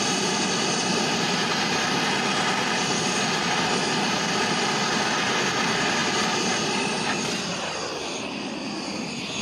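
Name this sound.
airplane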